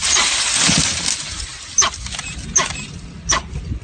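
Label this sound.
camera shutter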